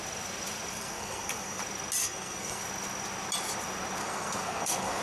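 About five sharp metal clinks, spread out irregularly, of a street vendor's spatula working a banana pancake on a hot griddle, over a steady low hum.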